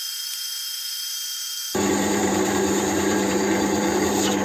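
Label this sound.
wood lathe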